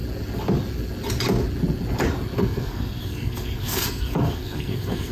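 A new window seal molding being pressed by hand onto the top edge of a Honda Civic door: a series of about seven short, irregular plastic knocks and clicks as it seats, the loudest about four seconds in.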